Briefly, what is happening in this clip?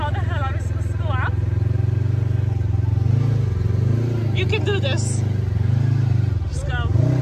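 Polaris RZR side-by-side buggy engine running loud and steady while driving over sand dunes.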